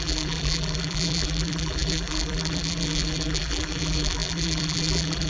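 Multirotor drone's electric motors and propellers running steadily in flight, heard close up from a camera mounted on the drone: a constant hum with a high whine above it.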